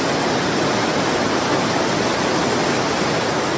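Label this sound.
waterfall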